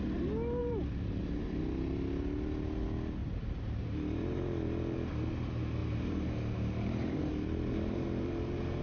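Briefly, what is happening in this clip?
Adventure motorcycle engine under way, its note rising and falling again and again with throttle and gear changes over a steady rushing noise.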